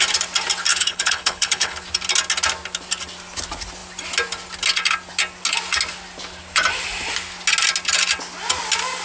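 Irregular metallic clicks, taps and rattles as stainless steel burner tubes are worked into place on a Weber gas grill's valve manifold.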